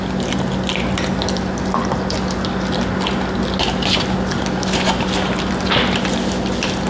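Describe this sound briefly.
Siberian husky licking and smacking peanut butter off a plastic spoon: short wet smacks and tongue clicks at irregular intervals, over a steady low hum.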